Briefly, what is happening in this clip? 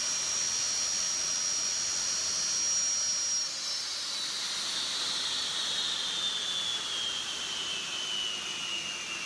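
Boeing 757 jet engines running at taxi power: a loud steady hiss with a high whine.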